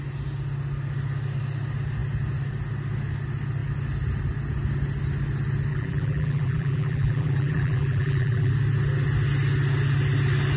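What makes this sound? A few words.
freight train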